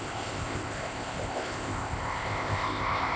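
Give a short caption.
GE B32-8 diesel locomotive approaching unseen.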